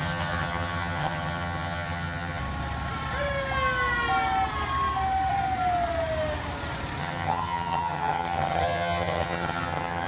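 Fire engine's siren sounded in short bursts, each jumping up sharply in pitch and then falling slowly away, three times. The truck's engine rumbles low underneath.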